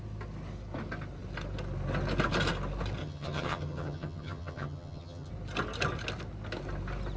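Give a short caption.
JCB 3DX backhoe loader's diesel engine running steadily while the rear bucket digs, with repeated clanks and scrapes of the bucket against rock and stones.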